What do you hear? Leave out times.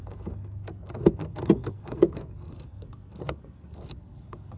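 Metal key clicking and rattling in a pickup truck's door lock cylinder as it is worked in, jiggled and turned. Many sharp clicks come in clusters, with a steady low hum underneath.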